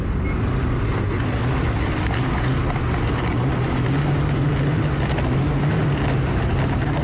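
Snowmobile engine running under throttle, its pitch climbing gradually as the sled picks up speed.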